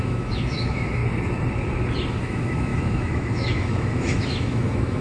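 Birds chirping now and then, short falling chirps, over a steady low background hum.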